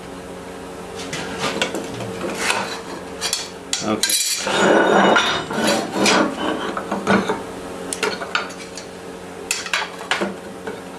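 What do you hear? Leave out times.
Steel workpieces and carbon blocks being handled and set down on a steel welding table: repeated clinks and clanks of metal on metal.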